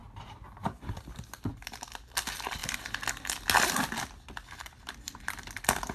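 Crimped foil wrapper of a trading card pack being crinkled and torn open by hand, loudest about halfway through, after a few light clicks of cards being handled.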